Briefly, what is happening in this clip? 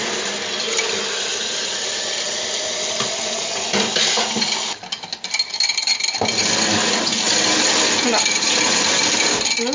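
Wire whisk beating a sesame paste and tofu-milk mixture in a glass bowl, the wires rattling and scraping against the glass in two long, steady bouts with a short pause between.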